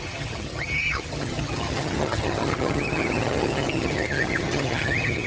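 Shallow surf washing and foaming over the sand, with wind buffeting the microphone. Four short, high-pitched squeals of children playing in the water cut through it.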